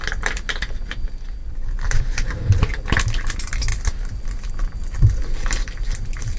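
Small plastic sachet of Lifebuoy herbal gel crinkling and crackling in the fingers as it is squeezed and wrung out, in irregular clusters of sharp crackles.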